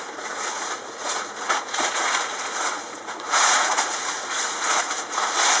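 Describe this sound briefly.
Plastic wrapping crinkling and rustling as a rolled-up delta kite is unwrapped and its cover sleeve pulled off. It comes in several louder bursts.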